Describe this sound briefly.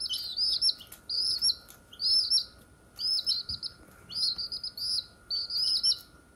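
Newly hatched chicks peeping: rapid, high-pitched cheeps in runs.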